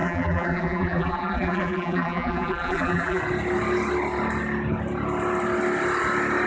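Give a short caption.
Marina travel lift's engine running steadily.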